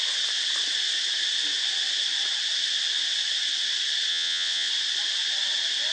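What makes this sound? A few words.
insects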